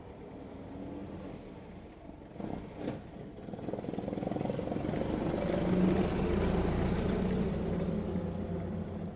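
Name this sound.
car engine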